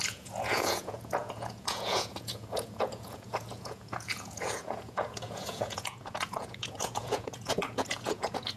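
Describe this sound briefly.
Close-miked chewing and biting of mutton biryani and mutton curry eaten by hand, a steady stream of short clicks and crunches.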